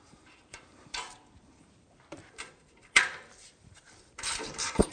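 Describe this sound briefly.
Ratchet wrench clicking rapidly as it spins the exhaust flange bolts out behind the rear catalytic converter.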